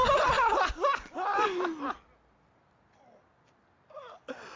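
A voice laughing and exclaiming for about two seconds, then a near-silent pause with a few faint sounds near the end.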